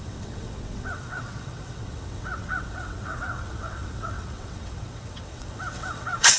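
Repeated short crow-like caws in small groups, then near the end a single suppressed rifle shot from a 6x45 AR-15, the loudest sound by far.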